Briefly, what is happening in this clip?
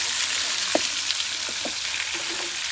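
Catfish frying in hot pork lard in a pan: a steady sizzle, with a few sharp pops.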